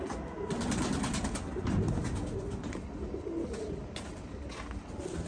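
Domestic pigeons cooing low in the loft, with a sharp tap about one and a half seconds in.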